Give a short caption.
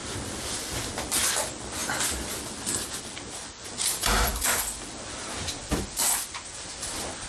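Sharp knocks and clatters of hard objects.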